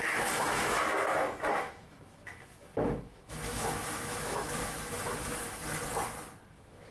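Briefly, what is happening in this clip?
A cardboard jigsaw puzzle box being handled on a wooden table: several knocks as the lid comes off.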